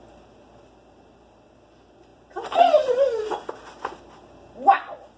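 A dog's vocal cry, loud and drawn out for about a second and falling in pitch, coming about halfway through, then two short, sharper calls near the end.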